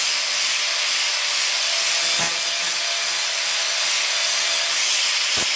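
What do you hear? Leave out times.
Angle grinder running steadily with an abrasive disc pressed against a steel knife blade, a continuous grinding hiss over the motor's whine as sparks fly off the metal.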